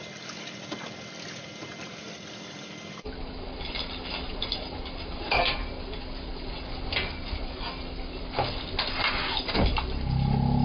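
Fishing reel cranking as a fish is reeled up and lifted from the water, with a steady low rumble of wind on the microphone, scattered clicks, and a loud knock near the end.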